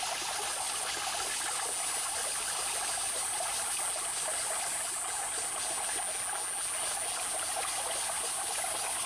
種瓜坑溪, 成功里 - In the middle of a small stream
Small streams, In the middle of a small stream
Zoom H2n MS+ XY+Spatial audio
Nantou County, Taiwan